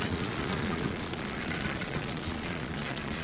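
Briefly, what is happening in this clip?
Freight cars rolling past close by: a steady rumble of steel wheels on rail, with rain falling.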